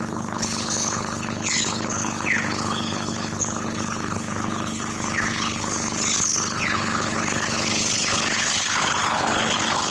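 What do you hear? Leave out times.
Birds chirping outdoors.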